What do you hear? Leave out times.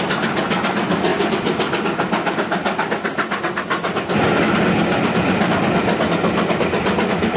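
Two-cylinder BR Britannia Class 4-6-2 steam locomotive 70000 working hard to accelerate a twelve-coach train, a fast, even exhaust beat over the clatter of the coaches rolling past.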